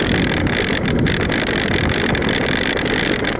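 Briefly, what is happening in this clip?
Mountain bike rolling along a dirt trail, heard from a handlebar-mounted camera: a steady rumble of tyres on dirt and wind on the microphone.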